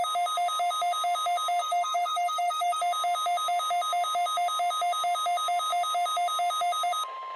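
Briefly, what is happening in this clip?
A Midland weather radio sounding a NOAA Weather Radio Required Weekly Test. First come two short bursts of EAS header data.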